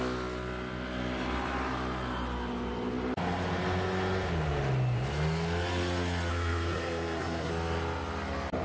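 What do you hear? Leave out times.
Scooters and motorcycles riding through a hairpin bend one after another, their engines revving up and down in pitch as they slow for the corner and accelerate out.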